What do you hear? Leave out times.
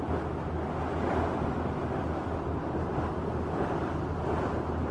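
Wind buffeting the microphone over the rush of water along a moving ferry's hull, steady throughout, with a low drone from the boat's engine underneath.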